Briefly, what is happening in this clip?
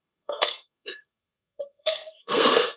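Ice cubes dropped and scooped into clay cantarito cups: a series of short clatters with silent gaps between them.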